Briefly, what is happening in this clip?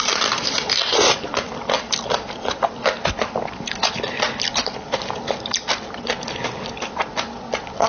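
Close-miked chewing of braised beef bone marrow.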